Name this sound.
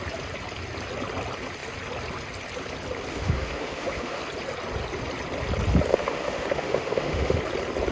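creek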